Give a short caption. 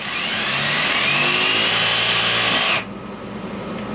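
Cordless power saw cutting through PVC drain pipe.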